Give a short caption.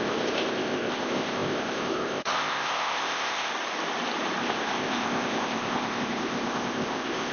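Steady rush of a rocky stream, with a few single sharp clicks scattered through.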